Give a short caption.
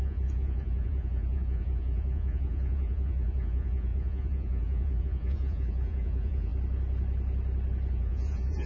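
Vehicle engine idling, a steady low rumble with a constant hum.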